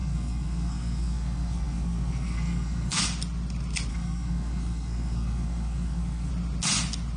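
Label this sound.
pistol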